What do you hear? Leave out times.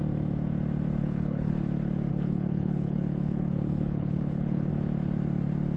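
Honda Grom's 125 cc single-cylinder four-stroke engine running at a steady cruise, its pitch holding level, over a steady rush of noise.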